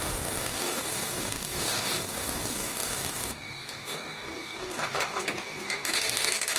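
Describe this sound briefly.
Metal-shop power tool noise during fabrication work.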